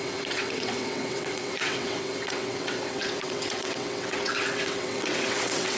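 Siberian Husky puppy gnawing a rawhide bone: irregular clicks and crunches of teeth on the rawhide, a few sharper snaps among them.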